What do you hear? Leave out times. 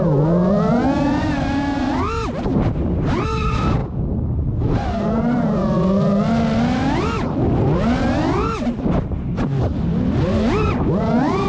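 FPV racing quadcopter's brushless motors and propellers whining, the pitch swooping up and down as the throttle is worked.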